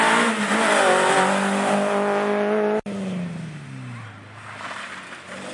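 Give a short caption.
Rally car engines revving hard as several cars, one after another, brake and accelerate through a corner, the engine pitch sweeping down and climbing again with each gear change.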